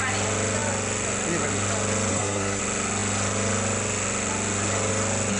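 Electric motor and hydraulic pump of a semi-automatic hydraulic paper plate making machine running with a steady low hum.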